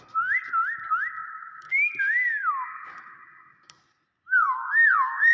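Common hill myna whistling: a run of quick rising and falling whistled notes, a pause about three and a half seconds in, then a second run.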